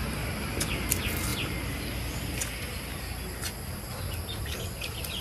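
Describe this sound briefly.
Rural outdoor ambience.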